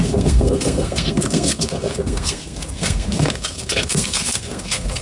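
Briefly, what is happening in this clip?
Rustling and scattered light clicks and taps as foam Nerf darts are gathered by hand from a wooden parquet floor, mixed with the phone's own handling noise.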